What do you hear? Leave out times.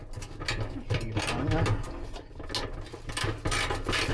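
Socket ratchet turning the bolt at the centre of a dryer drum's rear panel, its pawl clicking in quick runs of rapid ticks.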